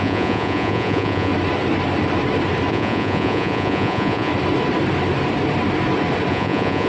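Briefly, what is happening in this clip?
Steady workshop background noise: a constant rumble and hiss from machinery or ventilation, with a few faint steady whines and no distinct events.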